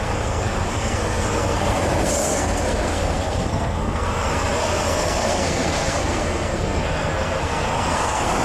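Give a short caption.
Highway traffic passing close by: heavy trucks and cars going past at speed, several passes swelling up and fading over a steady low rumble.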